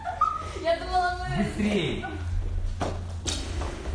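Short high-pitched vocal sounds echoing in a large hall, then two sharp knocks about half a second apart near the end as dancers drop onto the studio floor.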